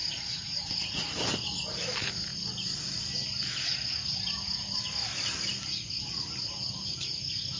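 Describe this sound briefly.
Insects trilling in a steady, high, finely pulsed chorus, with a few faint taps.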